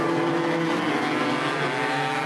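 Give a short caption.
A pack of 250 cc crosskarts racing, several small engines revving high at once, their pitch rising and falling as the karts accelerate, shift and brake around the track.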